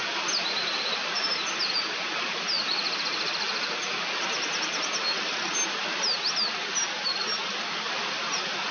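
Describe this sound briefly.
Eurasian wren singing: repeated long songs of rapid, high trills and sharp notes.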